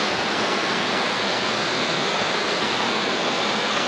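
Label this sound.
waterfall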